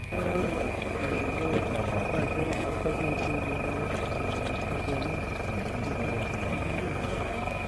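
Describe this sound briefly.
Indistinct voices of several people talking, under a steady high-pitched whine.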